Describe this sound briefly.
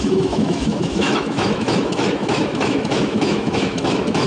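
Power forging hammer striking a red-hot steel disc on the anvil in rapid, evenly spaced blows over the machine's steady running drone.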